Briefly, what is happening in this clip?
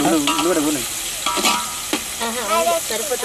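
Sliced onions, garlic and green chillies sizzling in hot oil in an aluminium pot. A metal slotted spoon stirs them, scraping and clicking against the pot.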